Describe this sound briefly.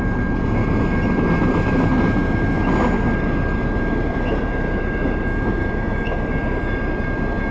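Freight train of intermodal well cars rolling past close by.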